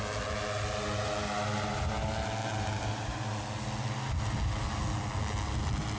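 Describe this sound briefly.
Large six-rotor drone's propellers whirring steadily as it flies in low toward its landing pad, with wind buffeting the microphone in gusts.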